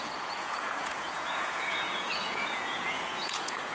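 Outdoor ambience: a steady hiss with small birds chirping in the background, and two sharp clicks about three and a half seconds in.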